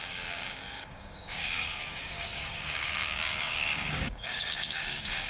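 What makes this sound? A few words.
rotary tool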